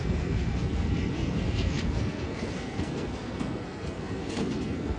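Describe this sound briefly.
ALCO WDG3A diesel locomotive, a 16-cylinder ALCO 251 engine, running steadily under power while hauling its train, with wheel-on-rail noise underneath.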